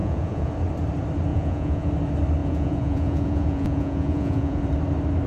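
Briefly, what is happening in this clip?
Inside a moving bus: the engine's steady hum and road noise.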